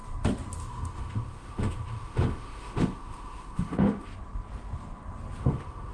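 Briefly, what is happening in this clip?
Footsteps thudding up carpeted stairs and onto the carpeted landing: about six dull, uneven steps.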